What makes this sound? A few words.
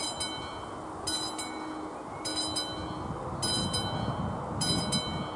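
crossing bell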